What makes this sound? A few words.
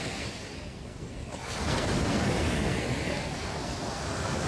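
sea waves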